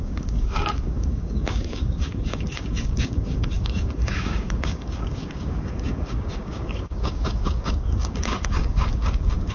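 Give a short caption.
Knife cutting and scraping a fish on bare rock: a run of small clicks and scrapes with a couple of sharp knocks, over a steady low rumble.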